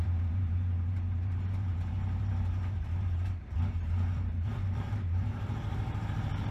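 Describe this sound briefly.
Studebaker Champion heard from inside its cabin on the move.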